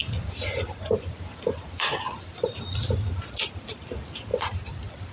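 A person chewing a mouthful of food, with scattered short wet clicks and smacks about every second.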